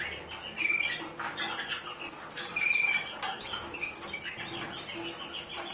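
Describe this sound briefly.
Dense, high-pitched begging calls of European goldfinch nestlings as the adult goldfinches feed them at the nest, with short clicks and rustles among the calls.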